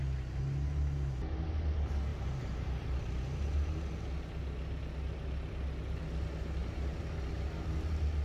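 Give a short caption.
Bucket truck's engine running steadily near idle, its speed stepping down and back up a few times.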